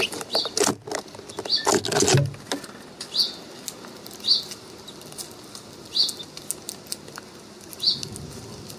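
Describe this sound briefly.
Small songbirds chirping at a feeder.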